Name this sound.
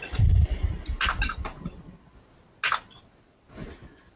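computer clicks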